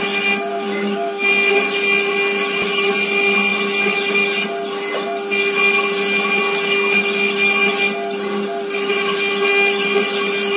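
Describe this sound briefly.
Chencan CNC router spindle milling an aluminium plate with an end mill: a steady high whine with gritty cutting noise.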